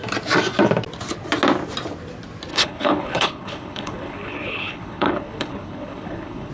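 A long steel ruler being laid down and shifted on pine boards, giving several light knocks and scrapes, with a pencil scratching a line along its edge about four and a half seconds in.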